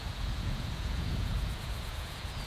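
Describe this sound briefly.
Outdoor wind ambience in an open meadow: a steady hiss of moving grass and leaves over an uneven low rumble of wind on the microphone.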